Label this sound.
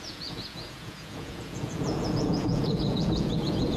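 birds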